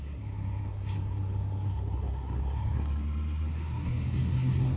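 Farm utility vehicle's engine running as it tows a small livestock trailer across the yard, a steady low hum that grows gradually louder as it draws near.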